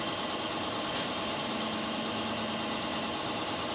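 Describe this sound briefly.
Class 40 diesel-electric locomotive's English Electric 16-cylinder engine running under power, heard from inside the driving cab, with rail noise.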